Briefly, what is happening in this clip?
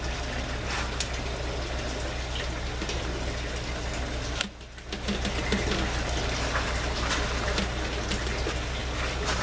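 Water trickling and splashing steadily down inside a PVC aquaponics grow tower, under a steady low hum.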